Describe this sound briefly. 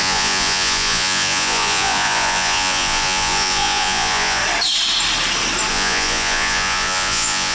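Automatic case packer running: a pneumatic gripper head lifting 5-litre oil bottles into cartons, over a steady machine din with repeated short hisses of air and clacks.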